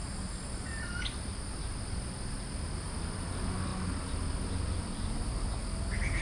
青蛙阿婆家, Taomi Ln., 埔里鎮 - Bird calls
Bird calls, Insects sounds